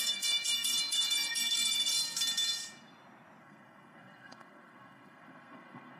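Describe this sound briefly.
Two Safetran hybrid railroad-crossing bells ringing in rapid, even strokes.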